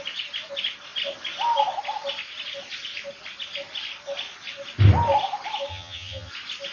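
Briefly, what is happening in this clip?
Wild birds calling.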